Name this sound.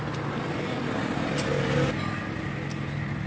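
vehicle engine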